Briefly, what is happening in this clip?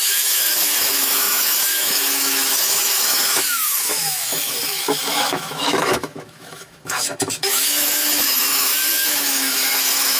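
Power saws cutting wood: a saw motor runs with the blade cutting through timber in two stretches broken by short pauses.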